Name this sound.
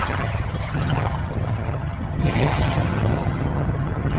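waves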